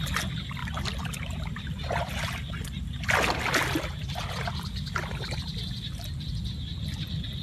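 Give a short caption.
Shallow paddy water splashing and wet mud being handled as bamboo fish traps are set and packed with mud.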